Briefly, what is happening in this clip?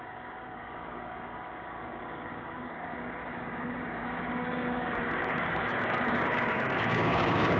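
Tractor engine pulling a disc plough, running steadily.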